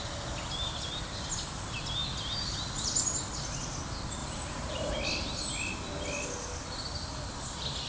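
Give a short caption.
Many birds chirping and calling at once, in quick high calls with a few louder bursts, over a low, steady outdoor rumble.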